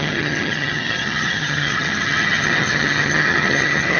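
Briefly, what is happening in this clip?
Tri-ang R.153 saddle tank model locomotive running with a short train of goods wagons: its electric motor and wheels give a steady high whine over the rattle of the train on the track, growing and easing slightly as it goes.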